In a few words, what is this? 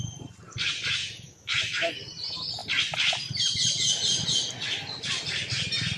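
animal calls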